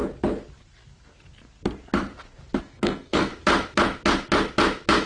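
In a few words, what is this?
hammer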